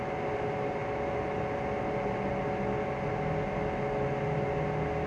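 Steady static hiss with an electrical hum and a few held droning tones underneath, unchanging throughout.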